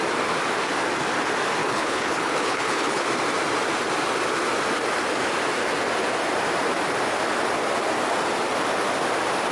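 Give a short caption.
Steady rush of water from a small waterfall and the rocky stream below it.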